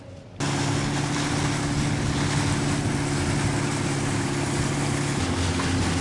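Engine of a wooden Mekong river boat running steadily under way, with the rush of water and wind over it; it starts abruptly about half a second in, and its note drops a little about five and a half seconds in.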